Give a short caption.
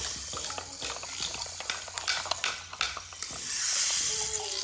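Irregular tapping, clicking and scraping of wooden sticks on ribbed wooden and hard plastic objects, played as found-object percussion, with stretches of rushing hiss in between.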